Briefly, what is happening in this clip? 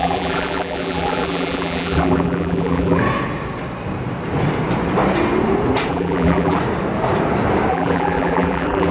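New York City subway train of stainless-steel cars pulling out of an underground station.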